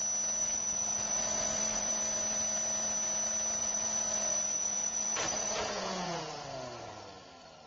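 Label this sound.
RC helicopter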